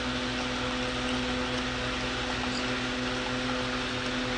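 A steady low hum, one even tone with its overtone over a faint hiss, with a few faint small clicks.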